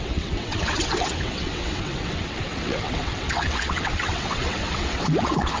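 A hooked carp splashing and churning the water at the surface close to the bank, with a louder splash near the end.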